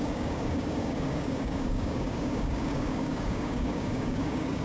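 Steady rush of a fast river, with wind buffeting the microphone in low thumps.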